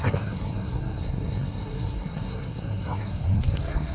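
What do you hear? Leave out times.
Golden retriever paddling through shallow sea water.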